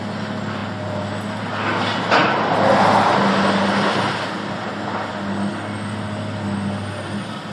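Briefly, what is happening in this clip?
Demolition by a Caterpillar 365BL excavator: a diesel engine drones steadily, and rubble crashes and crunches loudly several times as the building is torn apart.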